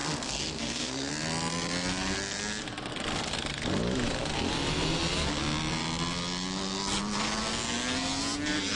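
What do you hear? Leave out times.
KTM dirt bike and ATV engines accelerating, the pitch climbing through each gear and dropping back at every shift, several times over.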